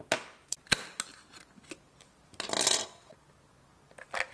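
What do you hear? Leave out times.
Plastic clicks, taps and short rustles from handling an automatic soap dispenser and its paper insert, as the motor unit and refill bottle are fitted together.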